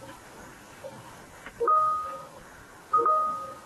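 Two faint telephone keypad tones, each a short two-pitch beep opening with a click, about a second and a half apart.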